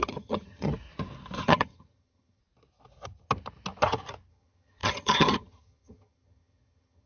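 Sharp plastic clicks and rattles from a hand working the boot-floor access cover and the yellow emergency handbrake-release handle of a Renault Scenic, coming in three short clusters.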